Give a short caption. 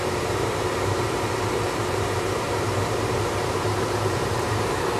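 A laminar flow hood's fan runs steadily: an even hum with airy noise.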